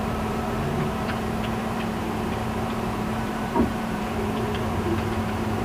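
Vector 3 3D printer at work, faint: short steady whining notes from the motors as the print head moves, over a steady low hum, with scattered light ticks and one louder click about three and a half seconds in.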